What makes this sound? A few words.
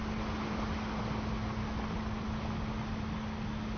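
ocean waves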